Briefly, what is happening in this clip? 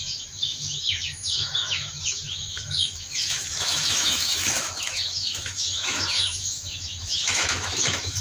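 Dry wheat grains rubbed and sifted between hands over a bucket, a dense, continuous rustling. A bird chirps at regular intervals in the background.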